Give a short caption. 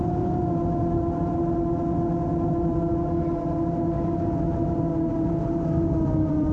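Brushless motors and two-blade propellers of a Molecula FPV M7 long-range quadcopter whining in fast forward flight.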